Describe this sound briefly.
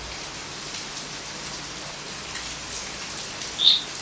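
Steady rain falling, as an even hiss.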